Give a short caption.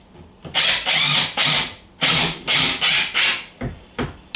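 Cordless drill driving screws in a dozen or so short bursts, each a whine that spins up and stops, with quiet gaps between.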